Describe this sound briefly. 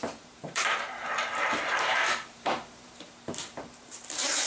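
Thin plastic shrink-wrap being torn and peeled off an iPad Air cardboard box: irregular crinkling and crackling.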